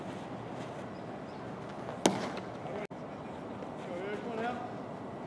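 Baseball pitch smacking into the catcher's mitt: one sharp pop about two and a half seconds in, over a steady background hiss. A short call from a voice follows near the end.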